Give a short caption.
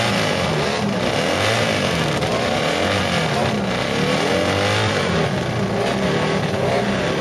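Several vintage racing motorcycle engines running at once, their throttles blipped over and over so that many engine notes rise and fall across one another.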